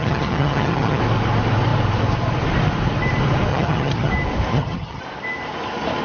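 Busy street ambience dominated by a vehicle engine running nearby with a steady low rumble, which drops away a little before the end. Three short high beeps, like a reversing alarm, sound between about three and five seconds in.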